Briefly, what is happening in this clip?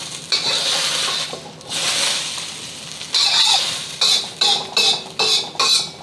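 Beaten eggs sizzling in a wok on residual heat, the burner off.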